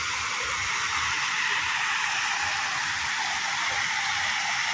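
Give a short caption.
Water rushing steadily along a village irrigation channel.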